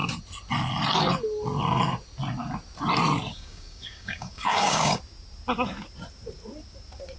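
9½-week-old puppies play-fighting, growling in a run of short rough bursts, loudest just before the five-second mark, with a brief high yip early on. After that only softer grumbles and scuffles follow.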